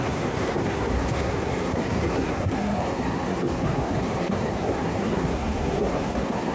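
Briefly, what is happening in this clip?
Steady rushing of a river, an even noise that holds without a break.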